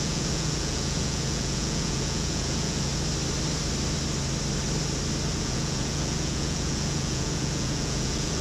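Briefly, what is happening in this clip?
Helicopter in flight, its engine and rotors giving a loud, unchanging drone with a steady low hum underneath.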